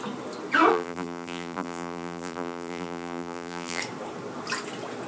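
Water splashing and dripping in a small plastic baby bathtub as hands scoop and pour water over a baby, with a few short splashes. A brief voice sound, falling in pitch, comes about half a second in.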